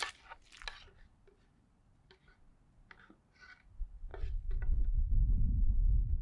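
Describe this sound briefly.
Metal kitchen tongs clicking and scraping on a wooden board as pieces of cooked fish are pushed into a pot, in sharp separate ticks.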